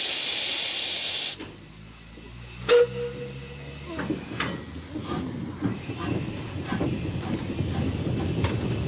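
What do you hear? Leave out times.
Narrow-gauge steam locomotive close up.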